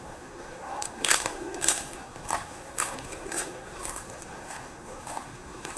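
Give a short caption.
Crunching of a crisp fried cracker as it is bitten and chewed.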